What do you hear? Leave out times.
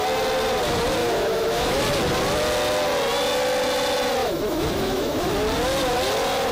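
An FPV racing quadcopter's four Lumenier 2206 2000 kV brushless motors spin HQProp Bullnose 5045 propellers on a 4S battery, making a loud whine.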